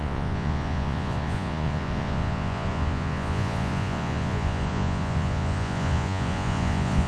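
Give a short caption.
Steady low rumble of street traffic, buses and cars, heard from aboard a Hong Kong double-decker tram.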